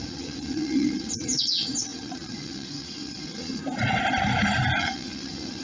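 A blue tit in a nestbox: a quick run of high, falling chirps, then about four seconds in a second of rustling and wing-fluttering as it presses and shapes the hair-and-moss nest cup. More falling chirps and rustling start right at the end.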